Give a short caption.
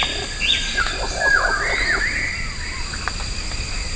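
Wild birds calling.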